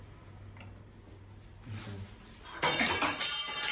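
Metal-and-glass clinking and rattling from the door of a Usha countertop electric oven (OTG) as it is handled. It starts about three seconds in over a faint low hum and lasts nearly two seconds.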